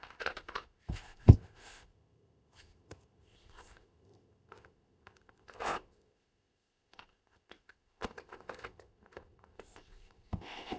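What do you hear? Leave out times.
Plastic Lego bricks of a sawn-off Lee-Enfield rifle model clicking and rattling as it is handled. Scattered light clicks with several clusters of louder clacks.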